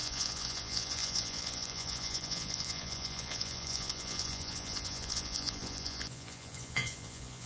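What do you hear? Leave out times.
Eggplant and egg omelette mixture sizzling as it fries in oil in a nonstick pan, with a utensil scraping and tapping the pan as the mixture is pressed and spread.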